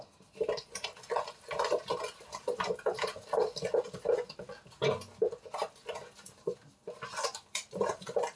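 Wooden spoon stirring thick cake batter of flour, grated coconut and water in a stainless steel bowl, in quick rhythmic strokes about three a second, with the spoon scraping and knocking the bowl.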